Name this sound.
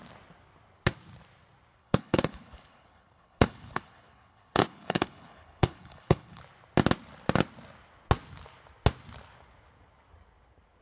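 fireworks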